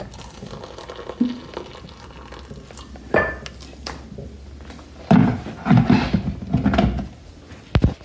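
Hot water from an electric kettle poured faintly into mugs, then a run of knocks and clatter as the kettle and mugs are handled on a hard worktop, ending in a sharp click near the end.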